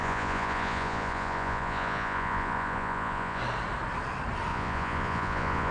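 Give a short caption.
Steady wind rush and road noise on the microphone while riding a bicycle along a road, with traffic noise mixed in.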